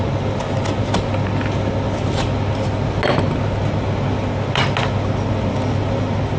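Small knife cutting into a pumpkin's rind, giving a few short sharp clicks; the loudest comes about three seconds in, with two close together about four and a half seconds in. A steady low hum runs underneath.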